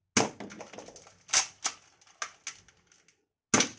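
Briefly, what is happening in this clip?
Sharp plastic clicks and knocks of a toy foam-dart revolver being handled and loaded, darts pushed into its cylinder.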